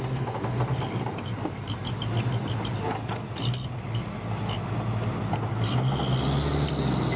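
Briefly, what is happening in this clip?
Heavy diesel engines of a Komatsu crawler bulldozer and a Mitsubishi Fuso dump truck running under load as the dozer pushes the overloaded, bogged-down truck.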